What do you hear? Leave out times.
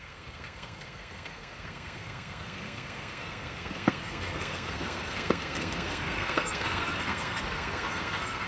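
Steam train hauled by Danish locomotive No. 563 rolling slowly past, growing louder as it nears, with sharp irregular clacks of the wheels crossing rail joints.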